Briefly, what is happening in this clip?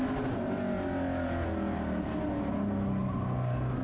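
Race truck's engine heard from inside the cab, running hard under load. It repeatedly climbs in pitch on the throttle down each straight and drops off as the driver lifts for each turn of the short oval.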